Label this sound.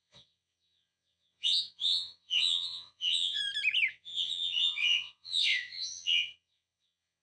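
magpie-robin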